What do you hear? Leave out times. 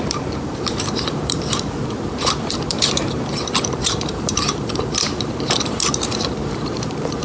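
Small metal screwdriver pieces of a hammer multi-tool clicking and rattling as they are handled and fitted together.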